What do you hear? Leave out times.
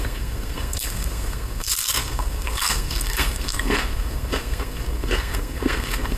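Close-miked biting and chewing of a hard fried corn taco shell: scattered crisp crunches and crackles with quieter mouth sounds between them.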